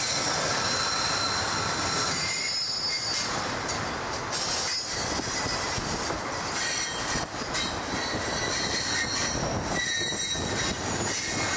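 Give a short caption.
Norfolk Southern freight train rolling past, a loud steady rumble of steel wheels on rail, with high-pitched wheel squeal coming and going.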